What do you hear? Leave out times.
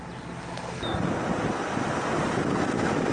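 Vehicle driving on a gravel road: a quieter steady hum.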